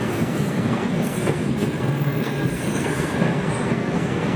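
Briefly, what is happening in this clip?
MBTA Red Line subway train rolling slowly along the platform: a loud, steady rumble of motors and steel wheels on rail.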